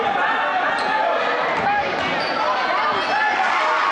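Basketball game in a school gym: many spectators and players talking and calling out over one another, with a basketball bouncing on the hardwood floor.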